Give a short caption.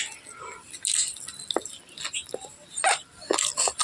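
A toddler chewing small fried fish, with irregular crisp crunches.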